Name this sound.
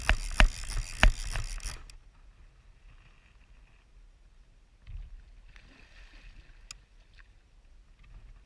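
fishing reel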